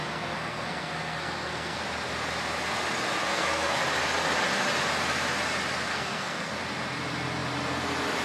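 KiHa 40 series diesel railcar departing, its DMF15HSA-DI diesel engine running under load as the train pulls away, together with wheels rolling on the rails. The sound swells and eases slightly as the cars pass close by.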